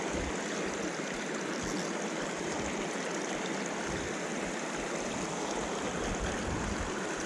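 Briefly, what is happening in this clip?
Shallow moorland stream rushing and rippling over rock slabs close by: a steady, even sound of running water.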